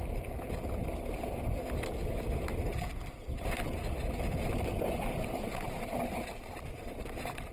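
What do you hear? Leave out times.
Mountain bike descending a rough dirt trail at speed: a steady rumble of tyres on dirt and wind on the microphone, with scattered sharp knocks and rattles as the bike goes over bumps.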